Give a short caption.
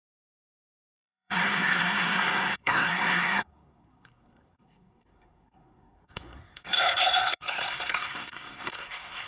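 A run of separate kitchen sounds.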